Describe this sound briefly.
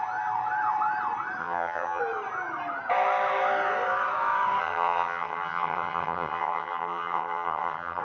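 Several fire-truck sirens sounding at once: fast warbling yelps overlapping each other.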